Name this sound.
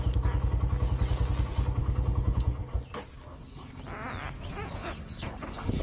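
motorcycle engine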